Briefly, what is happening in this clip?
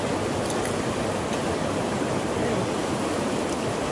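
Steady rush of flowing stream water, with a few faint clicks scattered through.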